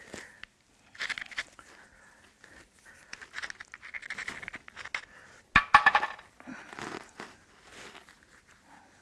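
Pieces of Georgetown flint clinking and scraping against each other as they are picked up and handled. About five and a half seconds in comes a sharp stone-on-stone click, followed by a short rattle.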